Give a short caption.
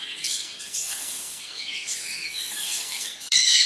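Many small caged birds chirping and calling.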